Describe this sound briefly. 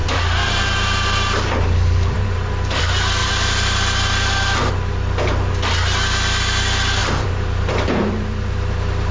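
Tracked skid steer's engine running steadily while the hydraulics of a Halverson HWP 120 firewood processor attachment are worked by remote.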